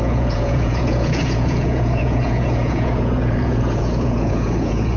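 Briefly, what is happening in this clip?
Engine of a heavy work vehicle running steadily: a loud, even low drone with a faint steady whine above it.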